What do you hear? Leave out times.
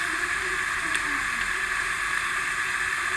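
Tempe simmering in a wok of palm-sugar liquid, a steady bubbling hiss.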